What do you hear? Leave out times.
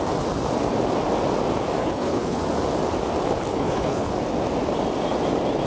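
Steady wind rushing over the microphone and road rumble from a vehicle driving along a dirt road.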